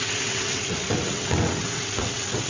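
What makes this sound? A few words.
griddle sizzle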